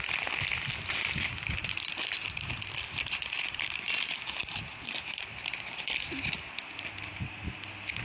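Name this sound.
plastic wrapper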